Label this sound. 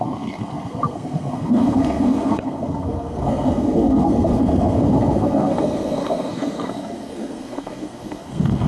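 air bubbles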